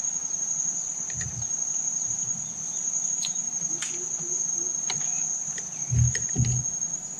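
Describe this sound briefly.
Insects trilling without a break in one steady high-pitched tone.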